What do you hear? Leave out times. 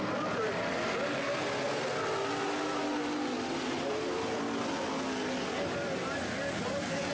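Several dirt-track street stock race cars running hard around the oval, their engines' pitch rising and falling as they go through the turns and down the straights.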